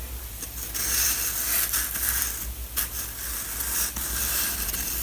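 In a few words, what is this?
pen on paper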